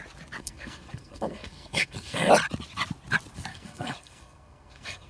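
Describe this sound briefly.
Lhasa apso making short vocal noises while playing and rolling about.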